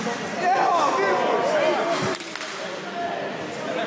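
Sharp slaps of kickboxing kicks and punches landing on gloves and protective padding: one near the start and two close together about two seconds in. Spectators shout, loudest about half a second in.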